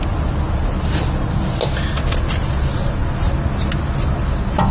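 A few light clicks and taps of metal parts and tools being handled at a car's front suspension, over a steady low rumble.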